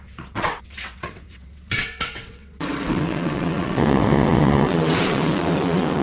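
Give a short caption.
Scattered metal clinks and knocks as a propane tank is handled and hooked up to a portable forced-air propane heater.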